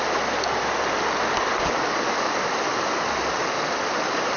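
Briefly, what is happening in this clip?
Shallow, fast river running over rocks: a steady rush of water, with a few faint clicks now and then.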